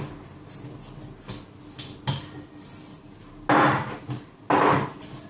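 Wooden rolling pin working dough on a wooden pastry board: a few faint taps, then three loud knocks about a second apart, each trailing off as the pin rolls.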